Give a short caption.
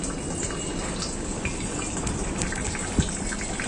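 Light rain falling and dripping: many small drop ticks over a steady hiss.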